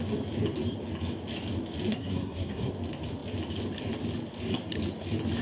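A hand tool worked back and forth along carpet by a wall, making a run of irregular soft clicks, crackles and rustles against the pile.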